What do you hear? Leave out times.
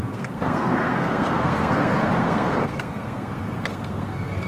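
Outdoor traffic ambience: a steady low engine-like hum.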